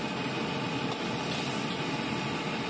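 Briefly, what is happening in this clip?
A gas wok burner running steadily loud under a wok, with garlic, bell pepper, red chili and onion frying in oil and being stirred with a ladle.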